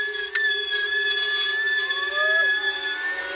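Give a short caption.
Small handheld electric power tool, sander-type, run against a coffin's painted lid and side, giving a steady high-pitched motor whine.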